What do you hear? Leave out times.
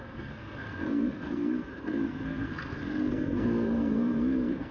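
Dirt bike engine, heard close up from the bike's own camera, revving up and fading back again and again as the throttle is worked on and off over rough trail.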